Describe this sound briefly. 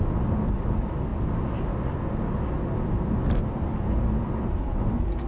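A car driving along.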